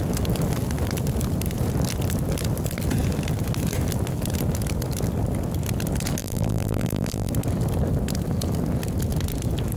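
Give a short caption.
Steady low rumbling noise with scattered sharp crackles and pops at irregular intervals.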